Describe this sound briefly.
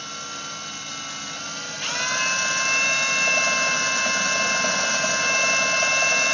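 Cordless drill boring a hole through a thin RV wall panel.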